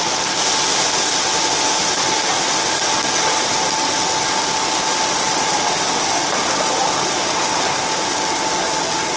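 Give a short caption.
Pork belly sizzling and crackling steadily on a tabletop Korean barbecue grill plate.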